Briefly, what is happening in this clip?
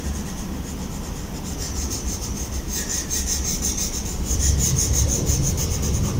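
Pencil drawing on paper: faint, uneven scratching strokes.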